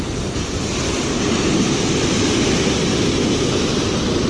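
Strong wind buffeting the microphone over the sound of ocean surf breaking, a dense, steady rumble. There is a single sharp click near the end.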